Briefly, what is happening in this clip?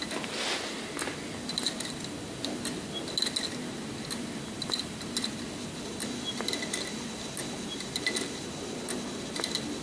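A homemade clothes-peg mixer, a bent-wire crank with coiled springs on a wooden clothes peg clipped to a glass of water, being turned by hand.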